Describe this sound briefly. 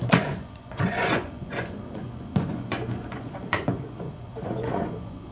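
Plastic K'nex rods and connectors clicking and rattling as they are handled and snapped together, in irregular quiet clicks with a few louder bursts of clattering.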